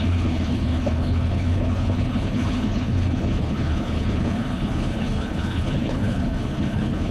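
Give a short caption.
Diesel engines of heavy mining machines running steadily.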